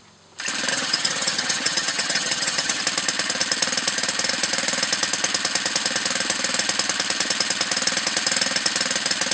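O.S. GF40 40cc single-cylinder four-stroke gasoline model-aircraft engine, turning an 18x8 propeller on a thrust-test stand. It comes in abruptly about half a second in and then runs steadily with an even, rapid firing beat, warming up before the computer-controlled throttle test.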